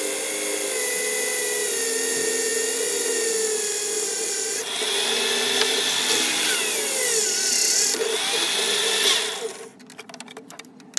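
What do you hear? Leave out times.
Drill press running, its twist bit boring pin holes through the steel handle tang of a knife made from an old file, the whine wavering up and down in pitch as the bit cuts.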